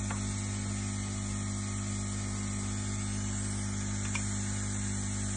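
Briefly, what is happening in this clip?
Steady electrical mains hum, a low even buzz.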